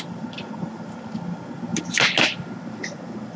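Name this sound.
handling noise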